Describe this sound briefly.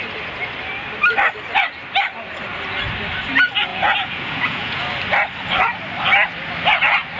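Pyrenean Shepherd barking in short, high yips over and over as it runs.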